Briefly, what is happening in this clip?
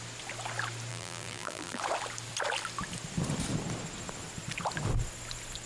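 Shallow creek water sloshing and trickling.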